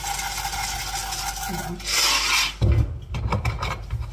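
Popcorn kernels poured from a glass jar into a metal cooking pot, a steady rattling for about two seconds with a louder rush near the end of the pour. Then come knocks and clicks as the jar is handled and its lid screwed back on.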